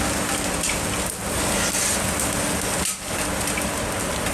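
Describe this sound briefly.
Thick bone-in beef steaks sizzling on a grill over wood embers, with many sharp crackles as fat drips into the embers and flares up. A steady low hum runs underneath.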